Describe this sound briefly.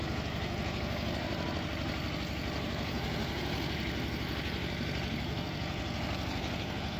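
Two-wheel walking tractor engine running steadily as it tows a trailer cart.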